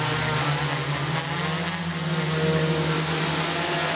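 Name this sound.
quadcopter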